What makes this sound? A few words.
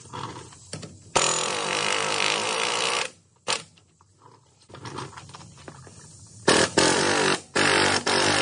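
hammer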